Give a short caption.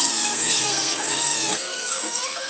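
Small handheld rotary tool whining at high speed while a burr carves into a wooden disc.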